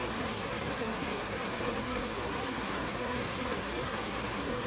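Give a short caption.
Car wash dryer blowers running: a loud, steady rush of air with a constant whine.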